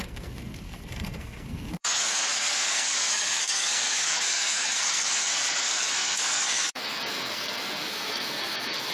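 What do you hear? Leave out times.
Steady rushing noise of floodwater and heavy rain, changing abruptly several times as the clips cut.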